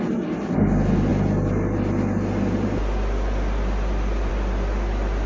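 KEPUNI orbital TIG welding machine starting its automatic cycle. A steady low machine hum begins about half a second in and changes about two seconds later to a lower, even drone.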